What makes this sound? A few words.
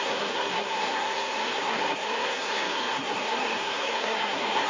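train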